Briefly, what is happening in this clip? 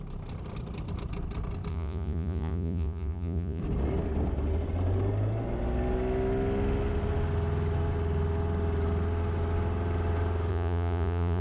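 15 hp outboard motor.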